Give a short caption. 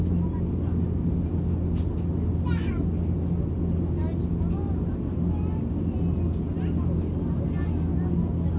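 Steady low drone inside the cabin of an Airbus A330neo on the ground, an even hum from the aircraft's engines and air systems, with a few faint clicks and faint cabin voices underneath.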